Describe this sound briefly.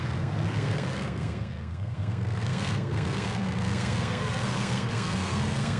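Engines of several demolition-derby trucks running hard and revving, rising and falling in pitch without a break.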